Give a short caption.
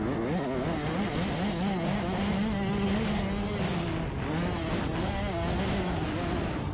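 65cc two-stroke motocross bike engine revving hard under race load, heard from an onboard camera. Its pitch rises and falls repeatedly as the throttle and gears are worked, with wind rushing over the microphone.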